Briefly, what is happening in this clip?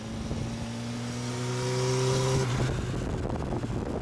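Inline-four sportbike engines running while riding alongside.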